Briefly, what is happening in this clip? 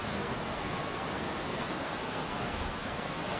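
Steady rush of river water flowing over rocks, with some wind on the microphone.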